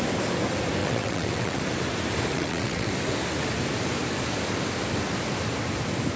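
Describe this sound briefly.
South Atlantic surf breaking offshore and washing up a sandy beach in a steady, even rush, with wind buffeting the microphone.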